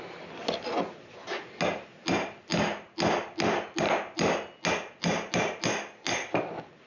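Claw hammer striking a steel punch set inside a side-by-side's knuckle (bearing carrier), driving out the worn old bushings: a run of sharp metallic strikes with a brief ring, about two or three a second, after a few lighter taps.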